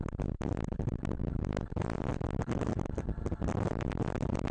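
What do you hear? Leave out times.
Riding noise from a moving motorcycle: wind buffeting the camera microphone over the running engine. It is loud and steady.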